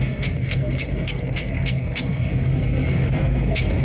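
A person sniffing in a quick run of short sniffs, about three or four a second, smelling a perfume just tried on, with one more sniff near the end. A steady low hum lies underneath.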